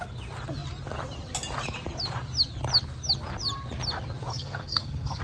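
Free-ranging village chickens calling: a run of short, high chirps that fall in pitch, several a second, mostly in the middle, over a steady low hum.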